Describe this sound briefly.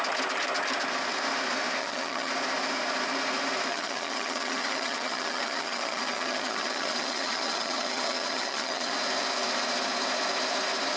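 Metal lathe running with a steady mechanical hum.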